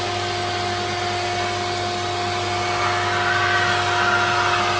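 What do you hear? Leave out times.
Siemens Synchropower vacuum cleaner running with its wand held against a jacket's fur hood and collar: a steady motor whine and rush of air.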